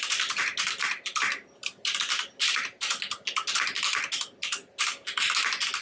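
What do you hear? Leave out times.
Fast typing on a CoolerMaster QuickFire Rapid tenkeyless mechanical keyboard with Cherry MX Brown switches.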